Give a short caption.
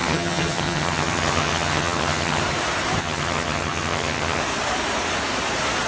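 Flash floodwater rushing through a street, a steady dense rush of noise.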